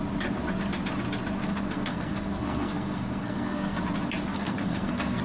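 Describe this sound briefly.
A steady low mechanical hum with a few faint, sharp clicks and taps scattered through it.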